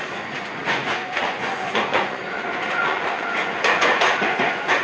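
Iyo Railway 3000 series electric train running, heard from on board: a steady running noise with repeated clicks of the wheels over rail joints, and a thin steady whine from about halfway in.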